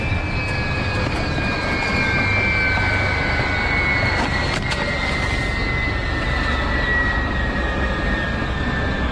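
Helicopter engine and rotor noise heard inside the cockpit: a steady low drone under a high turbine whine that slowly falls in pitch.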